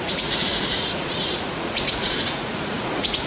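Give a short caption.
Small songbirds calling in the forest: short, high chirps, each a quick rattle of notes, about ten at irregular intervals over a faint steady background hiss.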